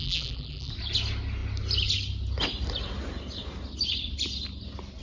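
Small birds chirping in short, scattered calls, over a low steady rumble.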